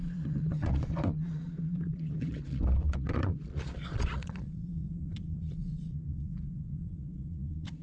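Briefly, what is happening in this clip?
Bass boat deck noise.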